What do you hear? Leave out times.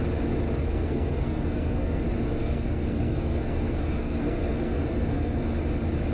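Evektor EV97 Eurostar light aircraft's engine and propeller running steadily on final approach, heard from the cockpit with wind noise.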